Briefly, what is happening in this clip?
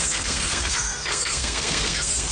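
Heavy, continuous automatic gunfire from several guns at once, with bullets striking metal amid low booms.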